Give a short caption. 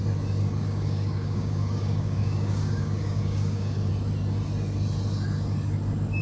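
Steady low machine hum of supermarket cooling equipment, with a few faint clicks.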